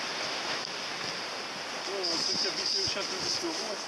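A steady outdoor hiss of wind, with one sharp click about a second in, then people's voices talking from about two seconds in.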